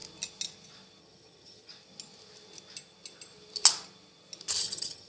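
Scattered light clicks and rattles of plastic beads and a threading needle against a steel bowl as beads are picked up onto the needle, with a sharper click about three and a half seconds in and a short rattle just after.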